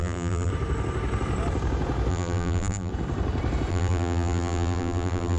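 Formation of military helicopters, a tandem-rotor CH-47 Chinook slinging a large flag with AH-64 Apache escorts, passing low overhead, their rotors beating steadily.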